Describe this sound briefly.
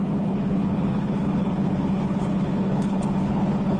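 Mercedes-Benz Citaro G articulated city bus with Voith automatic gearbox under way at a steady pace, heard from inside the passenger cabin: a continuous low engine and drivetrain drone over road noise, with faint clicks now and then.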